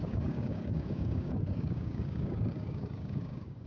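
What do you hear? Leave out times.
Motorcycle on the move: its engine running under loud wind rush on the microphone.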